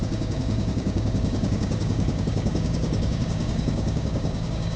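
Helicopter engine and rotor noise heard from inside the cabin, a loud, steady drone with no change in pitch.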